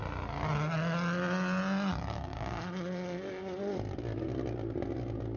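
Rally car accelerating hard past on a stage, its engine pitch climbing and then dropping sharply at two upshifts, about one and a half seconds in and about three and a half seconds in.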